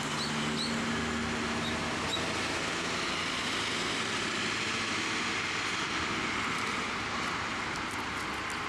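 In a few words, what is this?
sparrow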